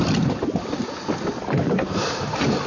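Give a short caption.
Sounds aboard a small fishing boat at sea: water sloshing against the hull in short washes, with scattered knocks and clunks on the boat.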